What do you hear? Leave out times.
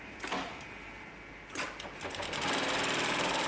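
Hightex MLK500-2516 automatic pattern sewing machine.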